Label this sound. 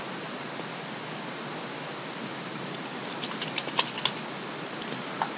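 keyboard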